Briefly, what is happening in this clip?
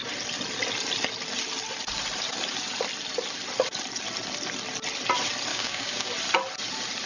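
Hotpot soup base and chili bean paste sizzling in hot oil in a nonstick wok, stirred with a wooden spatula that clacks against the pan now and then.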